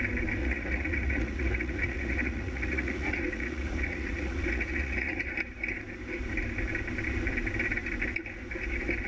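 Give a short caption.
Onboard sound of an off-road rally vehicle driving fast over a rutted dirt track: the engine runs under load with a constant rattling from the rough ground, easing off briefly a few times.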